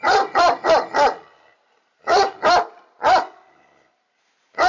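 A large Anatolian shepherd (Kangal-type) dog barking: four barks in quick succession, then three more, then a single bark near the end.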